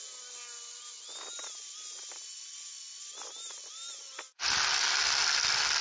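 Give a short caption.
Small handheld angle grinder with a sanding disc smoothing a metal boat-propeller blade, its high motor whine wavering in pitch as it is pressed to and eased off the metal.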